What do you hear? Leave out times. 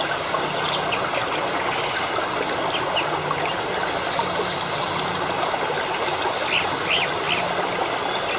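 Steady rush of a running creek, with small birds chirping over it.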